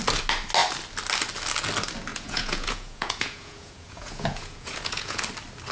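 Cellophane wrapping on new ink pads crinkling faintly in irregular crackles as it is handled and unwrapped, thinning out for a moment a little past halfway.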